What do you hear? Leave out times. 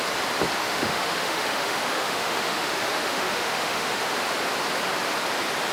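Very heavy rain pouring down in a steady hiss.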